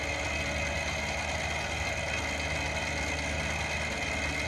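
Small tabletop Stirling engine, heated by a spirit-burner flame, running steadily: a continuous high-pitched mechanical whir.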